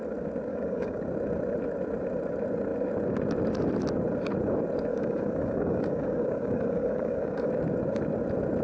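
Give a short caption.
Riding noise from a bicycle picked up by a handlebar camera: a steady rush of wind and tyre rolling on pavement, with occasional small clicks and rattles from the bike.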